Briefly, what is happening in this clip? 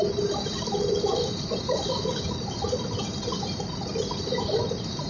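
Steady cabin noise of a jet airliner on approach: engine and airflow heard from inside the passenger cabin.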